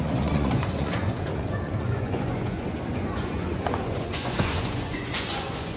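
Busy indoor ambience: indistinct background voices over a steady low rumble, with a few brief bursts of hiss in the second half.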